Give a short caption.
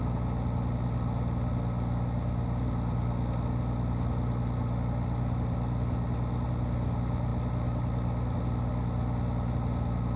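Single-engine aerobatic plane's piston engine and propeller running at a steady, unchanging speed, heard loud from inside the closed cockpit.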